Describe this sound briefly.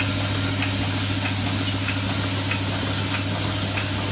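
Vibratory bowl feeder running with a steady low electromagnetic hum, the metal zipper slider parts in the bowl rattling and hissing as they shake along the track, with light regular ticking.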